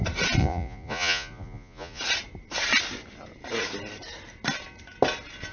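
Short, irregular rustling and clattering noises about once a second, with light clinks, as hard objects are handled and knocked together.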